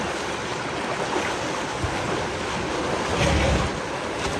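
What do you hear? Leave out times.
Water sloshing and splashing as a herd of African elephants bathes and wrestles in a pool.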